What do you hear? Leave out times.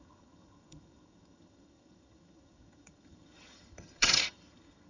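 Steel tweezers working on a watch movement to release the winding stem: a few faint small clicks.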